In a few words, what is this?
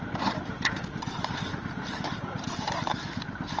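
trowel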